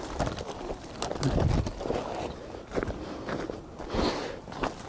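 Footsteps through dry fallen leaves and brush, with irregular crackles and clicks of twigs and branches.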